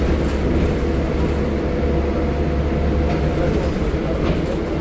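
Scania L94UB bus running steadily, heard from inside the passenger cabin: a low, even engine and drivetrain hum with a few light rattles from the body.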